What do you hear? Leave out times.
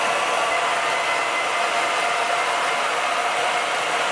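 Vertical band saw running with its blade cutting through steel flat bar: a steady, unbroken whir with a faint high tone.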